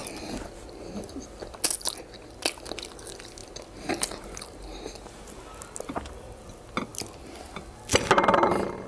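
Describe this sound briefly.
Close-up eating sounds of a person chewing yam with owo stew: irregular chewing clicks and mouth smacks.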